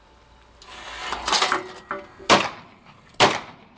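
Saiga 12 semi-automatic 12-gauge shotgun firing low-brass shells at clay targets: two sharp shots about a second apart in the second half, each with a short echo. A rougher, longer bang comes about a second before them.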